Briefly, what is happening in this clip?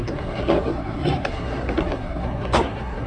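Hand screwdriver driving a screw into a small wooden block.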